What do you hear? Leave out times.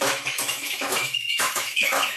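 Light clattering and knocking of hard objects being handled, a quick, irregular run of short clicks.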